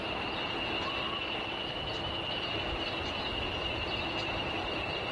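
Two Class 45 diesel locomotives, with Sulzer twin-bank twelve-cylinder engines, running steadily as they approach hauling a train. A steady high-pitched whine sits over the even engine and rail noise.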